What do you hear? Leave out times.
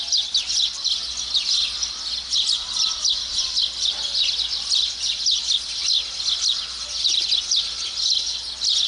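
A continuous chorus of many small birds chirping rapidly and densely, high-pitched and unchanging throughout.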